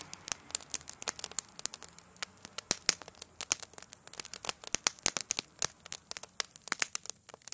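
Burning garden shed crackling and popping, with irregular sharp snaps several times a second. A siren comes back in near the end.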